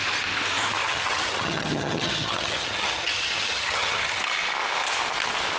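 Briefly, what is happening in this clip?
Ice hockey skate blades scraping and carving across the ice.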